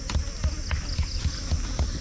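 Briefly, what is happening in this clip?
Large fresh leaves crackling and snapping in the hands as they are folded and pinned together into a leaf plate: a quick, irregular run of sharp clicks with soft low thumps.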